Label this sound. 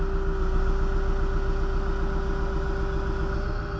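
backhoe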